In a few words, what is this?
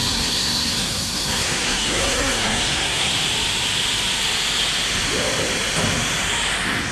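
machining centre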